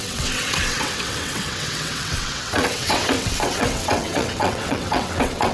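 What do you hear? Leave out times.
Masala frying with a steady sizzle in a stainless steel pan.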